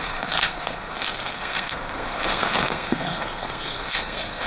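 Knife scraping and cutting bark from a dead log in a handful of sharp scrapes and cracks, about a second apart, to get at the inner bark for a tinder bundle. Faint bird chirps behind.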